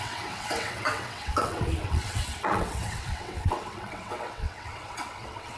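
Chopped onions, green chillies and tomatoes sizzling in hot oil in a metal kadhai while being stirred with a steel spoon. The spoon knocks against the pan several times in the middle, and the sizzle fades toward the end.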